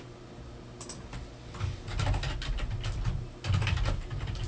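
Typing on a computer keyboard: a single click about a second in, then a quick run of keystrokes from about two seconds in, with a low thud under some of them.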